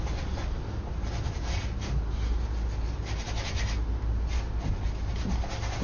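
Paintbrush strokes on a stretched canvas: a series of short, irregular brushing and scratching strokes over a low steady hum.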